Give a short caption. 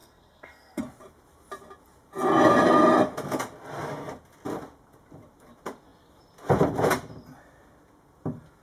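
Wooden boards and heavy rocks are set down and shifted on plywood sheets as weights on a canoe hull layout.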